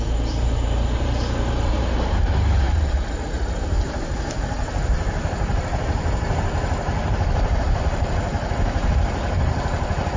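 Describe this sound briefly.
A motorbike running steadily on the move.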